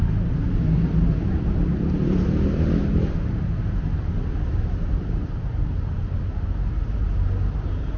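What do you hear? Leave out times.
City street traffic: a steady low rumble of engines and tyres.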